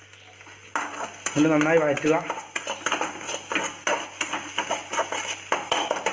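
Metal spatula stirring and scraping flattened rice around a metal kadai, a quick run of scrapes and clinks against the pan that starts about a second in.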